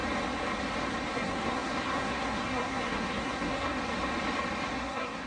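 N700-series Tokaido Shinkansen passing through the station at high speed without stopping: steady, loud running noise of wheels and air, easing off near the end.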